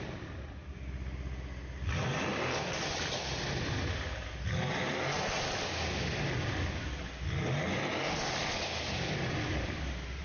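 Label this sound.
car exhaust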